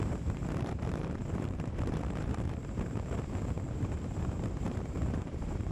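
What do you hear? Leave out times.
Wind rushing over the microphone of a motorcycle at riding speed: a loud, steady roar heaviest in the low end, with no breaks.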